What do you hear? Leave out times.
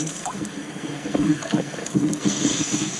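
Canoe being paddled: a wooden paddle dips and pulls through calm water in repeated strokes, with splashing and dripping and a few light clicks.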